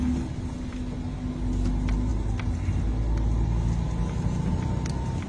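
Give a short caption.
Taxi driving, heard from inside the cabin: a continuous low engine and road rumble that swells and eases, with scattered light clicks.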